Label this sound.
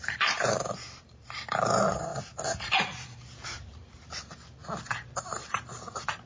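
dog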